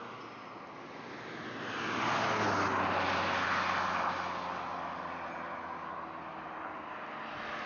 Punat, Skilift, Sheep
Ski lift with soundscape